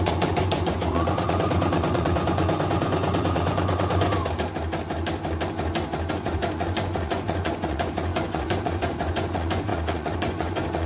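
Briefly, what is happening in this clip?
CNY portable computerized embroidery machine stitching a design, its needle running in rapid, even strokes over a steady motor hum. It is test-stitching without fault after a missing bobbin case was fitted.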